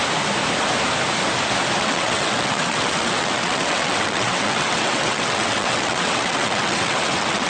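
Small waterfall cascading over rocks in a river running low, a steady, unbroken rush of water.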